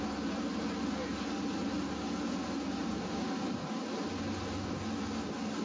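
Steady drone of a fishing boat's engine running, with a constant low hum under a noisy wash.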